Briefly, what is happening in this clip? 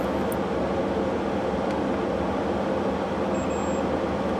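Steady whooshing airflow of a biosafety cabinet's blower.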